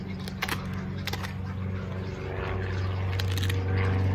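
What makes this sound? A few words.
engine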